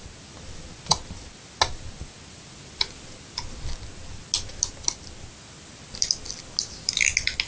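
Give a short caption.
Scattered sharp clicks, ticks and crinkles of hands working on a laptop LCD panel: peeling back the tape over its display cable connector and handling the panel.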